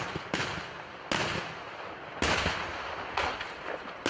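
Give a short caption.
Daytime fireworks.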